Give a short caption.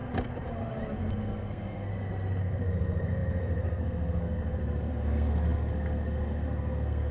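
Honda GL1800 Goldwing's flat-six engine running at moderate road speed, heard from the rider's helmet.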